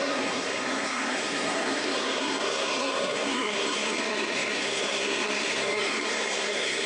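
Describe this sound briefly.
Combination planer-thicknesser running with its dust extractor, a steady machine hum and rushing air, as maple boards are fed through the cutter block; the sound thickens during the cutting passes.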